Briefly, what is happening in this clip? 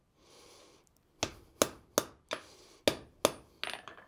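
Blacksmith's hand hammer striking red-hot steel on an anvil while forging a tong jaw.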